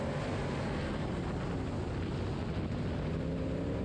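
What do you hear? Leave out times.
IMCA Modified race car's V8 engine heard from inside the cockpit at racing speed, the revs rising and falling again and again as the car goes from throttle on to off around the dirt oval.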